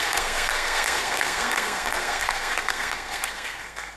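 Audience applauding, a dense patter of clapping with single sharp claps standing out, fading out near the end.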